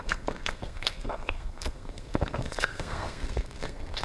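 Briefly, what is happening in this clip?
Close-miked eating of soft cream cake: chewing and lip-smacking with many irregular, sharp wet mouth clicks.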